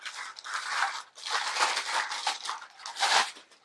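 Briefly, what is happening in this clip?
Unboxing noise: a cardboard box being pulled open and a clear acrylic makeup organizer handled out of its packaging.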